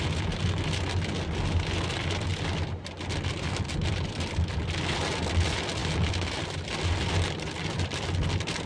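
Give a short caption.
Heavy rain beating on a car's roof and windshield, heard from inside the moving car, over a steady low rumble from the car and its tyres on the wet road.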